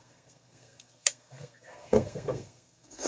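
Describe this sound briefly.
A cardboard mailer box being opened by hand: a single light click, a short scrape of the lid flap.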